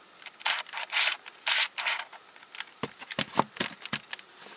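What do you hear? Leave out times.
Plastic layers of a Siamese 5×5×5 twisty puzzle, two East Sheen 5×5×5 cubes fused together, being turned by hand: a run of short clicking, scraping turns.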